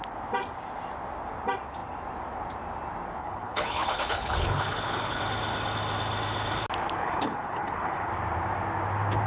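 Two light clicks of key-fob buttons, then about four seconds in the 3.0-litre EcoDiesel V6 cranks and starts, settling into a steady diesel idle with a faint whine over it.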